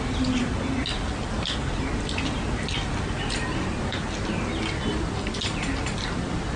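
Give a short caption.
Eating sounds.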